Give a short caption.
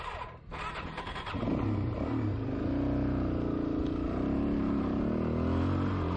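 Dual-sport motorcycle engine pulling uphill on a dirt hill climb.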